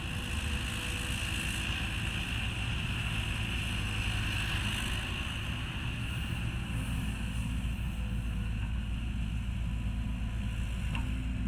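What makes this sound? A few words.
excavator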